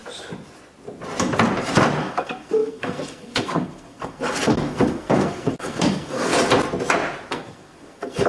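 A steel power window regulator and motor assembly clattering and scraping against the door's inner sheet metal as it is worked out through the access hole, in a run of irregular knocks and rattles.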